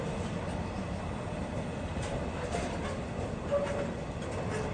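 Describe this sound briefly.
Container freight train's loaded flat wagons rolling past at close range: a steady rumble of steel wheels on the rails.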